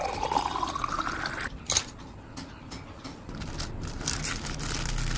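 Water pouring into a glass jar, its pitch rising steadily as the jar fills, cut off with a click about one and a half seconds in. After that come faint rustles of a plastic-wrapped canvas being handled.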